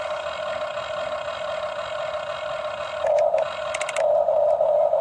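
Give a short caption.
Geared electric motors of a Huina remote-control toy excavator whining as the boom and arm lift a bucket of sand. The whine shifts in tone several times as different functions start and stop.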